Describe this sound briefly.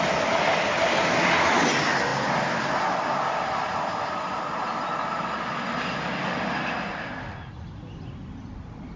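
Midland Pullman HST diesel train approaching with a steady engine hum.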